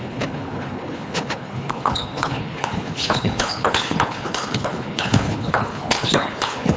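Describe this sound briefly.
Table tennis ball being played in a rally.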